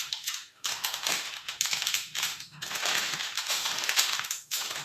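Parchment paper crinkling and rustling as hands pull on it, sliding a cake out of its baking pan.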